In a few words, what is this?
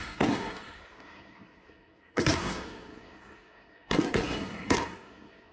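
fireworks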